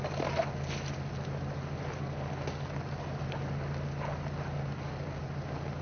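Steady low hum of an idling vehicle engine, with a few faint scrapes and crunches of ice near the start.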